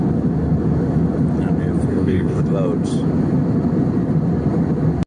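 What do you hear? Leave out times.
Steady drone of an airliner's jet engines and rushing airflow heard from inside the passenger cabin in flight.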